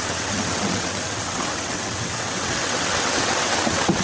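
Steady rush of sea water washing and breaking against the shore.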